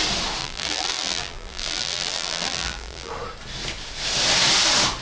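A climber breathing hard while pulling through moves on an overhanging boulder problem: three long hissing exhalations.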